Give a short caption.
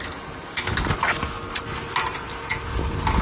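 Irregular light metal clicks and clinks of hand-held locking pliers and small metal parts being handled and adjusted, over a faint steady hum.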